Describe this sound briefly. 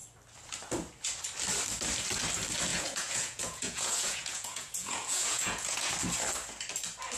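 Two dogs play-wrestling: dog noises come in irregular bursts.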